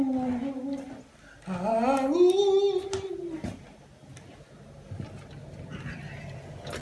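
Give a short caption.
A voice singing two long wordless notes.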